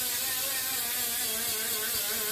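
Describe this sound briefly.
Electric angle grinder grinding the rusty steel body panel by a pickup's front wheel arch. It runs with a hissing, wavering whine as it bites the metal, easing off briefly several times.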